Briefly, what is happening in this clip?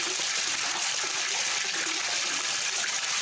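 Flowing water rushing steadily and loudly, without a break.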